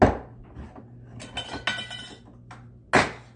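Sharp metallic clinks and clatter of a steel food can and its cut-off lid being worked free and handled: a sharp click about a quarter second in, a run of ringing clinks around the middle, and another loud clatter a little after three seconds.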